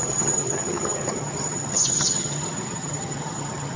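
Steady high-pitched insect drone. Faint low wavering calls sound in the first second or so, and a short hissing burst about two seconds in is the loudest moment.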